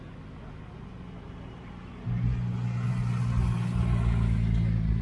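A Porsche 911's flat-six engine running at low, steady revs as the car rolls slowly past close by; its note jumps louder about two seconds in and stays level.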